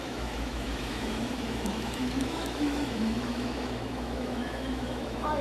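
Aquarium sponge filter bubbling from its air line in a goldfish tank, over a steady low hum.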